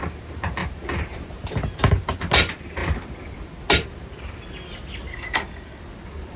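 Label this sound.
clicks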